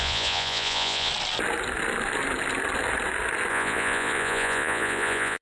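Shrimp in tomato sauce simmering in a clay tajine, a faint, steady sizzling and bubbling that stops abruptly near the end.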